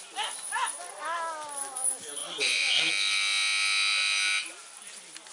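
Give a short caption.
Short repeated calls from a voice.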